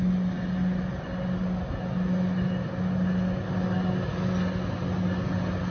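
NJ Transit ALP-45DP locomotive approaching with a multilevel train, running on its diesel engines. It makes a steady, loud low drone over a rumble.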